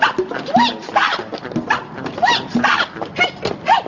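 A dog barking, a string of short barks about every half second.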